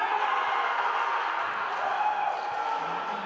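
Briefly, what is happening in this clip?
Indoor futsal match.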